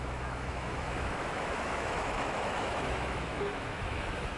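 Sea waves breaking on the beach below: the surf swells to a peak about two and a half seconds in, then falls back.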